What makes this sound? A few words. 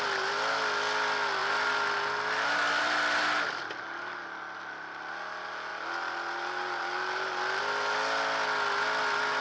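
race car engine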